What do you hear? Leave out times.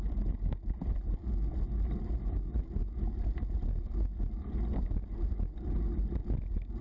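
Mountain bike riding fast over a dirt forest trail, heard through an action camera mounted on the bike: a constant loud low rumble of wind and trail vibration, with small knocks from bumps.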